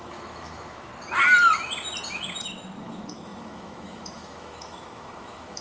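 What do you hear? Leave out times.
Woodland birdsong.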